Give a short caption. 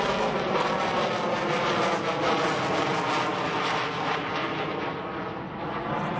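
Lockheed Martin F-22 Raptor's twin Pratt & Whitney F119 afterburning turbofans in flight: loud, steady jet noise with slowly sweeping tones, gradually fading as the jet flies away.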